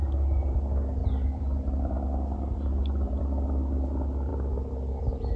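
A low steady rumble, with a few faint, brief bird chirps high above it.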